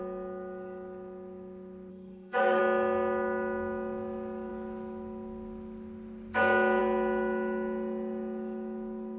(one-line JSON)
{"title": "Troyes, France - Cathedral bells", "date": "2017-08-03 09:00:00", "description": "The cathedral bells ringing nine. These bells are heavy and old, but it's only an heap of terrible cauldrons. Linkage are completely dead, it's urgent to make works inside the bell tower. A sad bell ringing, this could be better.", "latitude": "48.30", "longitude": "4.08", "altitude": "110", "timezone": "Europe/Paris"}